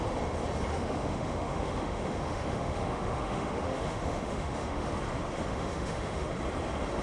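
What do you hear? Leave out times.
Cars of a CSX mixed freight train rolling past: the steady noise of steel wheels on the rails.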